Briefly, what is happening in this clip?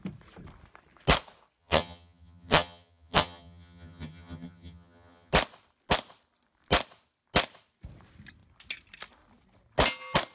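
Semi-automatic pistol firing a long string of shots, mostly in quick pairs, with short breaks while the shooter moves.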